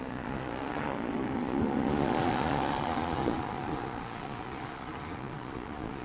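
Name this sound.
wind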